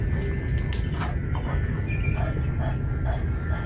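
Dog panting in a quick steady rhythm, about three breaths a second, starting about a second in over a low steady rumble.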